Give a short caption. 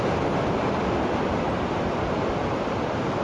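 Ocean surf on a beach: a steady rushing wash of waves breaking and running up the sand, swelling and easing slowly a few times.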